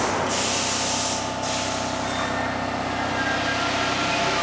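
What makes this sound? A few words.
metro train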